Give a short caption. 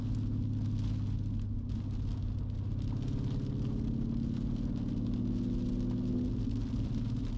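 A 2019 Mustang GT's 5.0 V8 with an MBRP cat-back race exhaust, droning at cruise and heard from inside the cabin, its note rising and falling a little a few times. Rain hisses on the car underneath.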